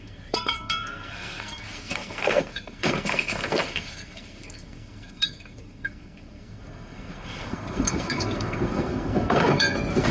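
Full glass spirit bottles clinking against each other as they are lifted and handled, a handful of sharp, short clinks with a brief ring. Near the end a low, rising rumbling noise grows louder.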